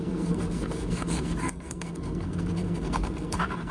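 Chef's knife cutting through a branzino's skin and flesh behind the head, a scratchy rasping scrape across the scales with a few light clicks along the way.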